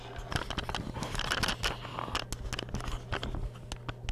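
Irregular sharp clicks and knocks with some scraping, over a steady low hum.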